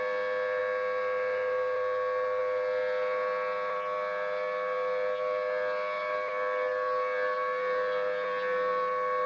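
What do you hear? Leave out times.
Federal Signal Thunderbolt 1000T outdoor warning siren sounding a steady tone during a test. The pitch holds level while the loudness swells and dips gently as the rotating horn sweeps around.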